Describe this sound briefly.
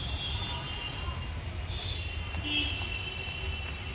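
Outdoor traffic ambience.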